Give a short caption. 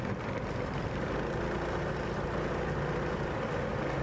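Mini bike's small engine running steadily under way at cruising speed, with a steady drone, mixed with road and wind noise.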